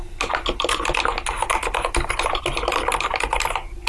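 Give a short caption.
Continuous fast typing on a KBD75v2 75% aluminium-cased keyboard fitted with lubed Gateron Ink Silent Black linear switches. Each keystroke gives a dampened, soft bottom-out without the sharp, high-pitched clack of a normal linear, though the board is still kinda loudish. There are a few brief pauses in the typing.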